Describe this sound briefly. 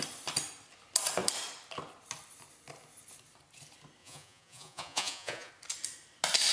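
Flathead screwdriver turning out the centre screw of an electrical outlet's cover plate: irregular small clicks and scrapes of the metal tip in the screw slot.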